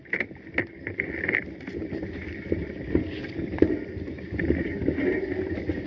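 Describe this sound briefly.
Mountain bike riding a bumpy dirt singletrack, heard through a handlebar-mounted camera: steady rattle and rumble of the bike and mount, with scattered knocks from bumps in the trail.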